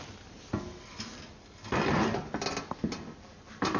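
Honda CB900 steel motorcycle frame being shifted and laid on its side on a metal workbench: a few metal clunks and scrapes, the loudest about two seconds in and another near the end.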